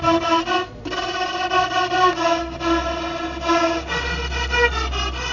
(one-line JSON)
{"title": "bonifazius, bürknerstr. - kaputte geige, mädchen spielt", "date": "2008-11-18 18:00:00", "description": "18.11.2008 19:48 kaputte geige, bogen ohne kolophonium, mädchen spielt / broken violin, no colophony for bow, little girl playing", "latitude": "52.49", "longitude": "13.43", "altitude": "50", "timezone": "Europe/Berlin"}